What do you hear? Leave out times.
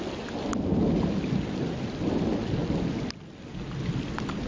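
Thunder over steady rain.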